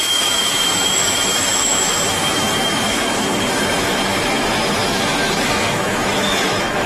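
Container flat wagons of an intermodal freight train rolling past close by, a steady loud rush of wheels on rail, with a thin high-pitched wheel squeal that fades out about one and a half to two and a half seconds in.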